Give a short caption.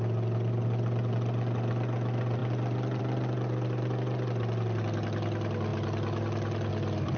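Mega truck's engine heard from inside the cab, running steadily as the truck drives along.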